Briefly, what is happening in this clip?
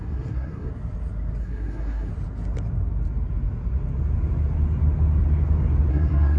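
Steady low rumble of a car's road and engine noise heard from inside the cabin while driving.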